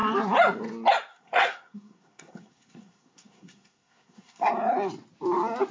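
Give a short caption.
Jack Russell terriers growling at each other in rough play.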